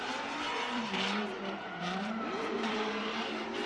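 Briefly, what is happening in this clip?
Drift cars sliding around a track, their engines revving hard with the pitch rising and falling over and over as the drivers work the throttle, with tyres screeching through the slides. At times two engines are heard at once, running in tandem.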